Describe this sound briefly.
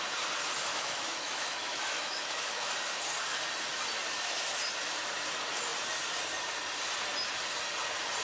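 Freight train tank cars rolling past close by: a steady, loud rush of steel wheels on the rails.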